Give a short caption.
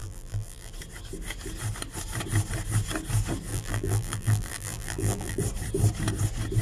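Cloth rubbed briskly by hand over an embossed brass plaque, buffing off polishing paste, in rapid scrubbing strokes.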